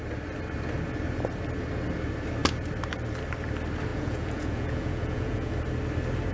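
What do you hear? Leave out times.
Toyota Tundra pickup's twin-turbo V6 running at low speed while crawling over rocks, a steady low hum, with a few short sharp knocks along the way.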